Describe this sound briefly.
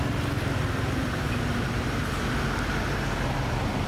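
Steady low hum of a distant motor engine, with a few short high-pitched chirps.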